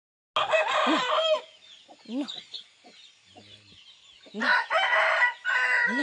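Free-range village chickens calling: a series of short clucks, with a rooster crowing loudly about four seconds in. Faint high chirps run underneath.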